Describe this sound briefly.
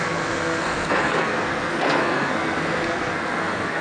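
Old FMC Link-Belt crawler crane's diesel engine running steadily.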